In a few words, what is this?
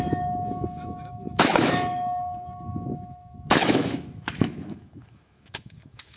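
rifle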